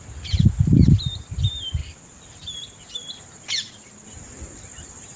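Small birds calling with short high chirps, several times. About a second in, low rumbling thumps on the microphone are the loudest sound.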